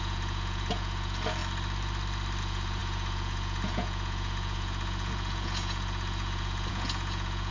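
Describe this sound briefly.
Yanmar YB25 mini excavator's diesel engine running steadily as it digs.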